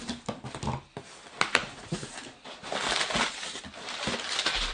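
Cardboard box flaps being opened with a few knocks, then crumpled brown kraft packing paper rustling as it is pulled out of the box, loudest in the second half.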